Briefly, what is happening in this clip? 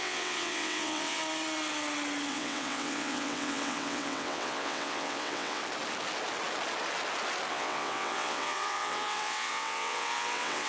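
BMW S1000RR's inline-four engine at track speed, heard onboard under heavy wind rush.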